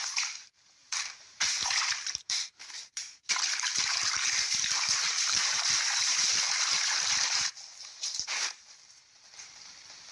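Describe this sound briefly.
Wet squelching, slopping and splashing of hands mashing objects in bowls of goo and slime. It comes in long stretches broken by a few short quiet gaps, and sounds thin, with no low end.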